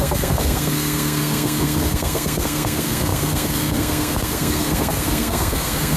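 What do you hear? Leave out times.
Speedboat engine running steadily at speed, with wind on the microphone.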